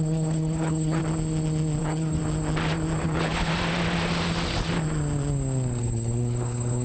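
OFM Seeker 450 quadcopter's electric motors and propellers buzzing, recorded from the GoPro mounted on the frame. A rushing noise swells for about two seconds midway, then the buzz drops in pitch and holds lower near the end. A faint steady high whine runs underneath.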